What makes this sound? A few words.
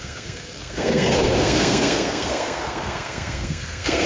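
ocean waves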